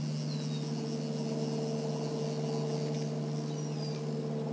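Lakeside ambience: a steady low mechanical hum under a high insect buzz, with a few short, high, falling bird chirps.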